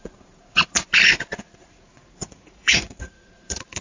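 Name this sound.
parrot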